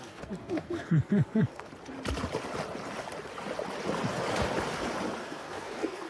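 River water splashing and washing steadily as two baby elephants wrestle in it, from about two seconds in. Before that, a few short pitched calls.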